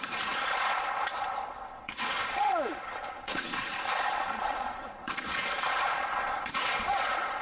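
Shotgun shots at a trap range: a string of sharp reports a second or two apart, some loud and close, others fainter.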